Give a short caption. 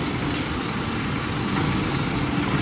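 Scania P360 hooklift truck's diesel engine idling while its hydraulic hook arm is raised.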